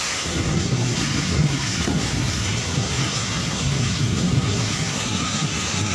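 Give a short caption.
Heavy rain falling steadily.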